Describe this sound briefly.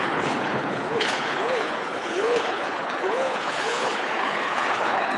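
Ice hockey game in play: skates scraping, sticks clacking and the puck thudding against the boards in scattered sharp knocks.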